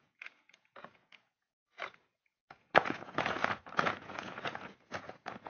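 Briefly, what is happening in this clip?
Rustling and scraping of cardboard packaging and a coiled power cord being handled, in two longer stretches with a few short knocks and gaps of silence between.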